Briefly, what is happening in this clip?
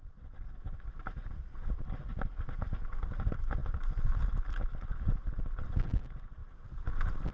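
Mountain bike ridden fast down a forest dirt trail, heard from a camera mounted on the bike: steady wind buffeting on the microphone and tyre rumble.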